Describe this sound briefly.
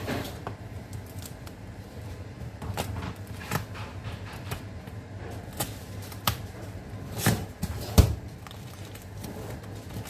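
Foil-wrapped chocolates being picked up and set around the rim of a metal tray: scattered clicks and taps with stretches of rustling, over a steady low hum.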